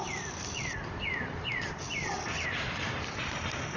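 A bird singing a run of about six short whistled notes, each sliding downward, about two a second, then stopping near the three-second mark. Faint background noise with a few soft clicks runs underneath.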